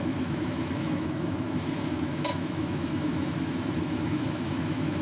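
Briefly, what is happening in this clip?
Bean sprouts sizzling in a hot wok.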